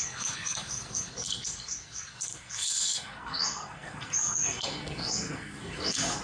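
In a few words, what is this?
bird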